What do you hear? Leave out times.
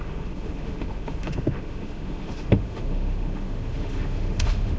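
Car cabin: the car's engine and tyre rumble as it pulls away from the pump and drives off.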